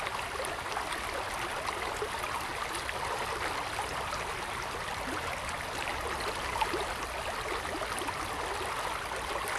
溪頭, 台東縣太麻里溪 - stream
stream, Beside the river
Zoom H2n MS+XY